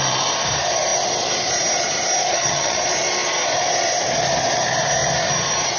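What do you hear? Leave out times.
Electric hand mixer running steadily at one speed, its beaters churning a thick fruit cake batter in a stainless steel bowl, with a steady high motor whine over the churning.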